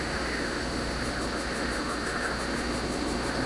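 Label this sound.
owl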